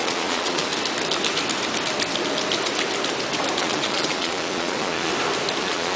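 Steady rushing water noise of an indoor pool, with small splashes and drips ticking through it.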